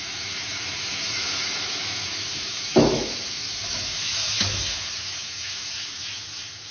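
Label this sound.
frying pan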